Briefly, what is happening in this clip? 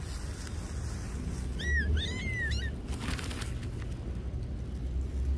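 Kittens mewing.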